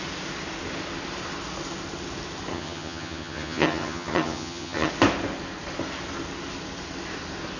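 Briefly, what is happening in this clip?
Potato chunks and flat beans sautéing in spiced oil in a nonstick pot, a steady sizzle.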